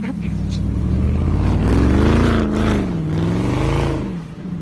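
BMW X5's engine revving up and down as the SUV drifts on snow, the pitch climbing to a peak about two seconds in, dropping, then rising again just before four seconds.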